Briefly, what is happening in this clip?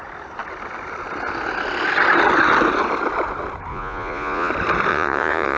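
Absima Hotshot 4WD RC car running on a dirt surface.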